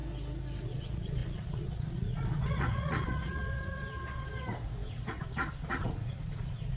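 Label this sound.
rooster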